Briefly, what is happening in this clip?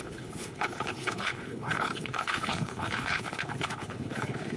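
Rustling and irregular sharp clinks as a nylon cast net with a chain leadline is handled and fish are pulled from it over a plastic bucket. A steady low hum runs underneath.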